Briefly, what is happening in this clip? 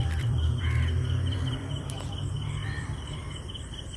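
Steady high insect trill, pulsing rapidly.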